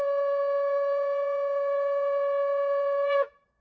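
Shofar blown in one long, steady held note with a bright, reedy tone, ending abruptly about three and a half seconds in.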